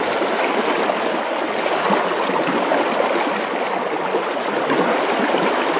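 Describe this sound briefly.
Steady rush of a fast, shallow river flowing and swirling around the legs of wading anglers.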